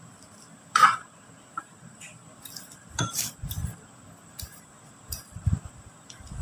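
Scissors snipping rolled popiah wrapper and light clinks and taps on a ceramic plate: a handful of separate faint clicks, the sharpest about half a second in, a few with soft dull knocks.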